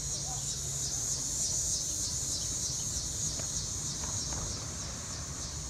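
Insects chirping in a steady pulsing chorus, a few high pulses a second, over a low rumble.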